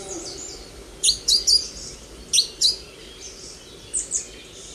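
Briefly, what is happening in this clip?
Birds chirping: many short, high chirps and quick trills.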